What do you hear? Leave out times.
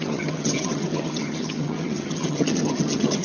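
Fillet knife slicing along a crappie's backbone on a plastic cutting board, with fine crackling and scraping as the blade runs over the bones.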